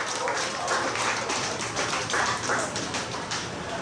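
Small audience applauding: a dense, irregular patter of hand claps.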